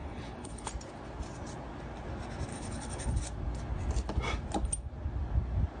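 Hands handling small plastic model-kit parts on a cutting mat: scattered light clicks and taps as a part is picked up and set down, over a low rumble of handling noise that stops near the end.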